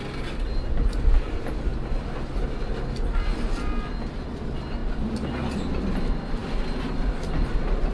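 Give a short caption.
Subway continuous welded rail work train on the move.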